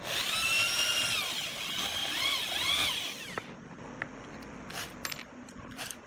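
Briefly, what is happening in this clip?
Handheld electric drill boring into a wooden bed frame in three runs.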